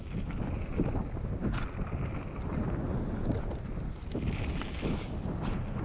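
Scott Gambler 710 downhill mountain bike ridden fast over a loose dirt and gravel trail: tyres rolling and crunching on the ground and the bike rattling, under heavy wind noise on the microphone. A couple of sharp clacks stand out, about one and a half seconds in and near the end.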